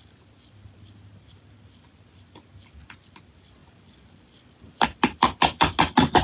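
Green slime being squeezed and worked into its plastic jar, giving a quick run of about nine sharp clicks over a second and a half near the end. Faint high ticking repeats about twice a second underneath.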